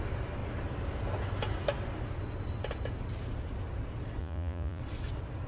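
A crepe cooking on a hot griddle, with a steady low hum under a faint sizzling hiss and a few light clicks of utensils.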